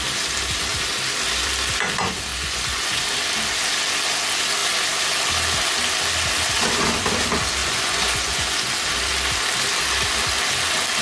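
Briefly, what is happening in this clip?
Chicken strips and prawns sizzling steadily in a wok, with a spatula scraping and clattering against the pan a few times as they are stirred.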